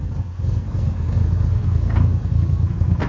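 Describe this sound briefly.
Toyota Starlet's turbocharged four-cylinder engine running at idle just after being started cold, a steady low hum.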